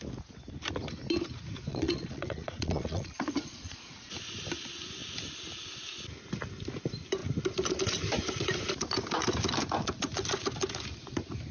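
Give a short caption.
Cooking with an Afghan cauldron pressure cooker on a wood-fired stove: metal pot and lid clinking and knocking, with frying sizzle.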